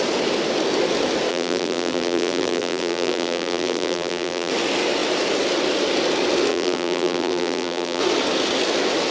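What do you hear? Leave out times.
G scale model freight cars rolling past on garden railway track, a steady rumble of wheels on rails.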